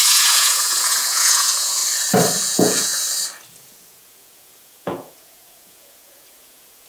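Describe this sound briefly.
Kitchen tap running into an aluminium pressure cooker pot of lentils in a steel sink, filling it to rinse the lentils.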